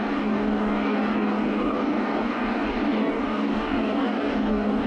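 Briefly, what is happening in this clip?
Jet aircraft engines running steadily at low power, a constant drone with a strong low hum.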